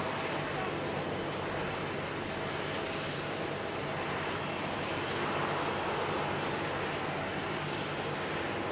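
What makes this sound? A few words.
jet engine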